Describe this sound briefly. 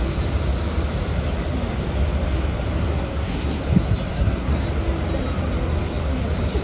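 Steady high insect drone over a low background rumble.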